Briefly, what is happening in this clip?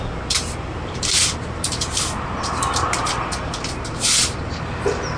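Hands patting and pressing soft cauliflower pizza crust dough flat on parchment paper: irregular soft pats and slaps with crinkles of the paper, a few louder than the rest. Faint bird chirps in the background.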